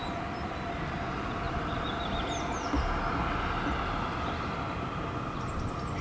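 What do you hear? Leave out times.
Distant steam locomotive 6989 Wightwick Hall, a GWR Modified Hall 4-6-0, hissing steam steadily as it moves off with its coaches, with a few faint knocks. Small birds chirp over it.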